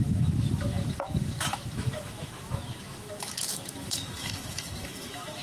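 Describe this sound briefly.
Intermittent light taps and clinks of a spoon and ingredients going into a metal mixing bowl as a salad is assembled.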